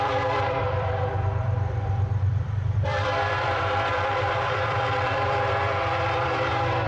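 Freight locomotive's multi-chime air horn sounding a chord, with a low rumble underneath: a long blast that thins out after about a second and a half, then a second blast starting about two and a half seconds in and held.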